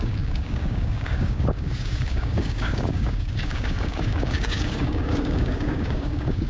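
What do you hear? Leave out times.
Mountain bike riding down a rough dirt trail: wind buffeting the rider-mounted camera's microphone over the rumble of knobby tyres on dirt, with frequent clicks and rattles from the bike over bumps.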